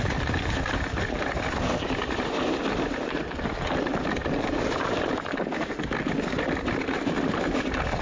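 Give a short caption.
Electric mountain bike ridden over a rough trail.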